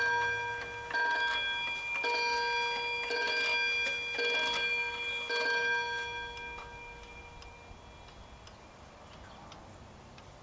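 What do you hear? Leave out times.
Key-wound 30-day schoolhouse pendulum wall clock striking the hour at eight o'clock, set off by turning the minute hand to twelve.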